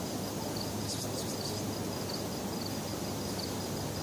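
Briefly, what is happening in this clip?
Outdoor night ambience.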